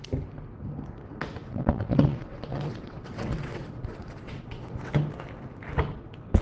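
Handling noise: scattered clicks, knocks and rustles as a painted canvas panel is held up and shifted about close to the microphone.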